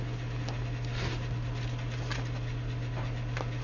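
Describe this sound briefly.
Electrical cable being pushed by hand down a drilled hole in a wall's top plate: scattered light clicks and rustles of the cable.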